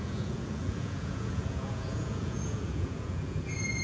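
Steady low background rumble, with a loud, high-pitched squeal starting near the end and lasting about a second.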